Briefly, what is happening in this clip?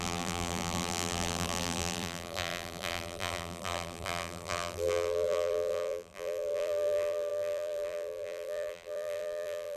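Shay geared steam locomotive.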